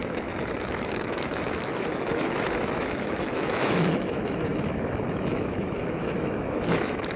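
Steady rush of airflow over the camera microphone from a paraglider in flight, with a stronger gust about three and a half seconds in and a short knock about six and a half seconds in.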